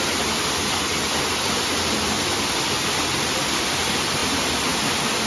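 Waterfall pouring down a rock face into a pool: a steady, even rush of falling water.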